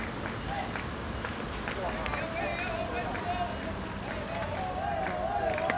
江子翠河濱公園, Banqiao Dist., New Taipei City - Softball Field
Softball Field, Traffic Sound
Zoom H4n +Rode NT4
New Taipei City, Banqiao District, 土城堤外機車專用道, 19 January 2012